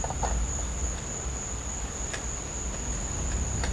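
Insects chirring in one steady high-pitched drone, with a few faint clicks: a cluster just after the start, one in the middle and one near the end.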